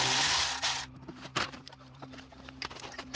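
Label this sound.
power tool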